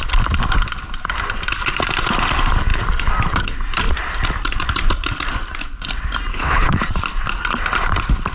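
Footsteps running and shuffling over wood chips and dirt, with many short sharp clicks and knocks scattered through.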